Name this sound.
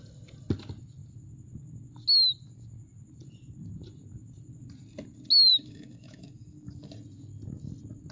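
bird chick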